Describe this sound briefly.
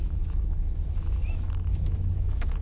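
Engine and road noise heard from inside a moving vehicle: a steady low rumble, with scattered light clicks and rattles from inside the cabin.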